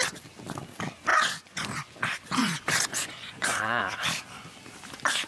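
A pug making excited play noises while it mouths a gloved hand: a string of short sudden sounds and brief calls, with a longer wavering call about four seconds in, mixed with blanket rustling.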